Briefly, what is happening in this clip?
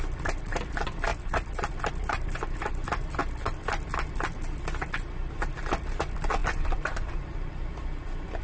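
A deck of tarot cards being shuffled by hand.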